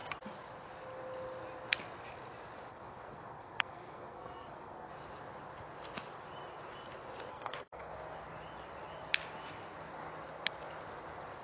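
Outdoor ambience at a baseball field during infield practice, with a few sharp cracks of bat and ball, spaced a couple of seconds apart. The sound drops out briefly about two-thirds of the way through.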